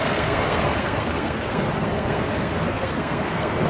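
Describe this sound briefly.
A column of tracked armoured vehicles, self-propelled howitzers among them, driving past with engines and tracks running.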